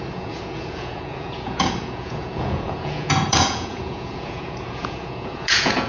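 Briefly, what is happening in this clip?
About six sharp clicks and knocks on a gas stove as a nonstick frying pan is shifted on the metal grate and the burner is lit.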